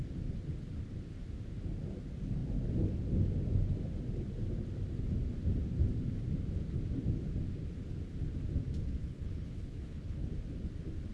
Thunder over Chuncheon Lake (early August) 춘천호수 천둥(8월 시작때에)
Thunder over Chuncheon Lake (early August)_춘천호수 천둥(8월 시작때에)...recorded at the beginning of the monsoon season...this year there were continuous rains and daily thunder storms throughout August and into September...this was recorded late at night in a 8-sided pagoda on the edge of Chuncheon lake...the sounds reverberate off the surrounding hills and travel clearly over the lake...
강원도, 대한민국